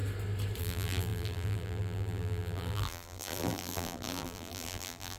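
A steady low hum with light handling sounds cuts off about three seconds in. A fabric tablecloth is then shaken out and flapped in a few strong swishes, loudest about four seconds in, followed by softer rustling.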